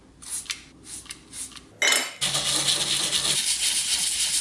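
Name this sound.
brush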